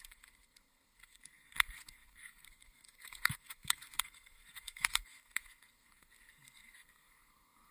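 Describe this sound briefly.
Snowboard sliding and scraping over snow.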